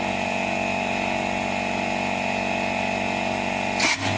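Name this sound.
air cannon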